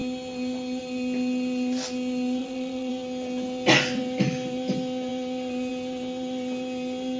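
A woman's voice holding one steady hummed note for the whole stretch, cutting off sharply at the end, as a sound-healing tone. A few sharp clicks come about three and a half to four and a half seconds in.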